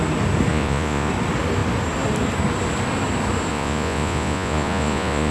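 Steady running noise of a train moving along the track, heard from inside the carriage.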